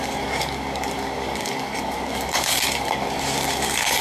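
Thin plastic backing strip being peeled off the self-adhesive strip inside foam pipe insulation, crinkling and crackling: a few sharp crackles about two and a half seconds in and a denser run near the end, over a steady low hum.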